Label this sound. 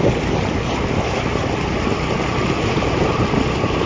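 wind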